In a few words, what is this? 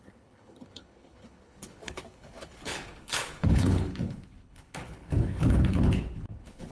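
power tool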